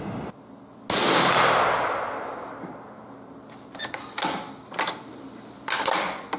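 A single loud bang that dies away over about two seconds, then the bolt of a bolt-action rifle worked by hand: a handful of short, sharp metallic clacks.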